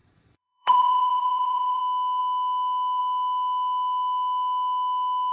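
Television bars-and-tone test signal: a steady 1 kHz beep that starts abruptly about half a second in, after near silence, and holds at one pitch. It breaks off for an instant near the end and then comes back.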